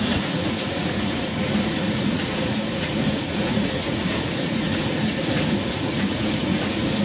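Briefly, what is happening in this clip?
Band sawmill driven by an old diesel engine, running steadily as its blade cuts lengthwise through a log, with a constant high hiss over the machine noise.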